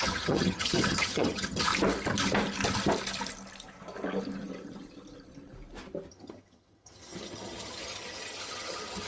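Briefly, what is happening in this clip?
Running water pouring into a basin already full of water, splashing and bubbling.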